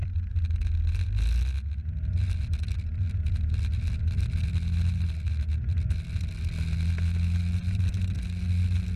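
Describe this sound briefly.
Small motor scooter engine running on the move, with wind and road noise.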